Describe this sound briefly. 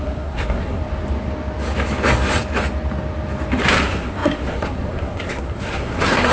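A putty knife scooping dry gypsum joint compound powder from a paper sack and tipping it into a small plastic cup.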